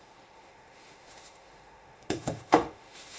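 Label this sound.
plastic bag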